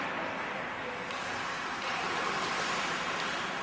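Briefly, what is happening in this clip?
Ice hockey play: skates scraping and carving the ice with sharp clacks of sticks and puck against each other and the boards.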